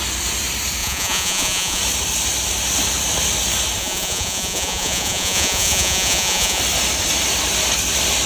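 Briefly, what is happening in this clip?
Angle grinder with its disc grinding down a weld on a steel excavator wheel hub, a steady high-pitched grinding.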